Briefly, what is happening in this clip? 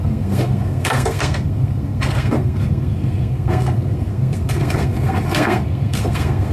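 Scattered light clicks and knocks from hands handling a plastic RC helicopter fuselage and its light wiring.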